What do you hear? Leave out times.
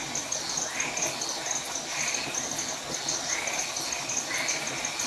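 Nighttime chorus of frogs and tree frogs calling in repeated short notes over a steady high trilling of crickets.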